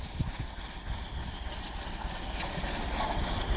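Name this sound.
steam train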